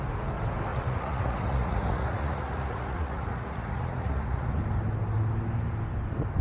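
Street traffic: vehicles passing through an intersection, a steady low rumble.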